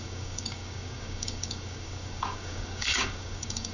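Computer keyboard keystrokes and clicks: a few light taps in small groups, with one louder click cluster about three seconds in, over a faint steady hum.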